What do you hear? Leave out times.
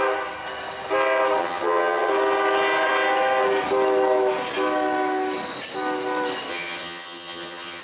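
A passenger train's multi-chime locomotive air horn sounds a long series of long and short blasts as the train approaches.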